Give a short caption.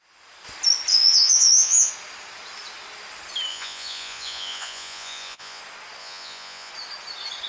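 Short-toed treecreeper singing.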